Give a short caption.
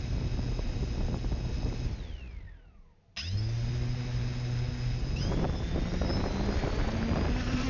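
Quadcopter's electric motors and propellers spinning up right at the camera with a loud whine.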